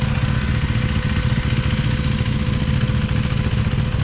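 Motorcycle engine running steadily at low revs as the bike rolls slowly and pulls up.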